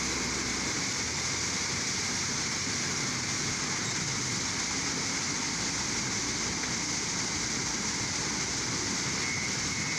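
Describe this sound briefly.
Steady, loud heavy-machinery noise: a stone crusher plant and its conveyors running, with a JCB 530-70 telehandler's diesel engine working as it loads crushed stone into a dump truck. Short runs of rapid high beeping come in a few times.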